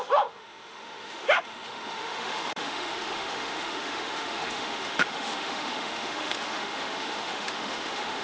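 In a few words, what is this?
dog, river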